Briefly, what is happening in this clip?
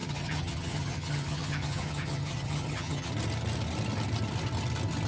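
Drag-race car engines idling in a steady low rumble.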